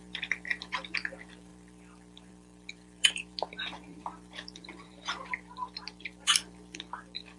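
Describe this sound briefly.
Close-miked chewing of a mouthful of pork fried rice: soft wet mouth clicks and smacks at irregular intervals, with a few sharper smacks, over a faint steady hum.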